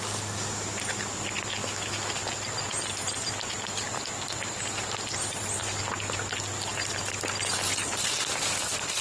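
A cat eating wet tuna from a bowl close to the microphone: irregular small wet clicks and smacks of chewing and licking. A faint steady high whine sits behind it.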